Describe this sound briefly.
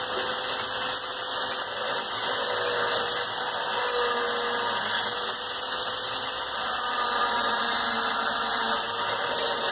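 Electric hand drill clamped in a vise, running continuously with a steady motor whine, turning a wooden knob like a lathe while a hand tool scrapes the spinning wood.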